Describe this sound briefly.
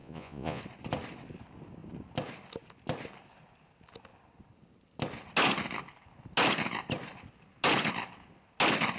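Semi-automatic shotgun fired at targets.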